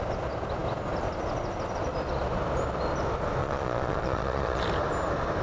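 Steady rushing of river water pouring over a low weir, with faint, scattered high chirps of small birds.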